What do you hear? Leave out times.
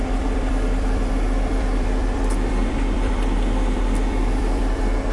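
Two short beeps from a skid steer's cab keypad.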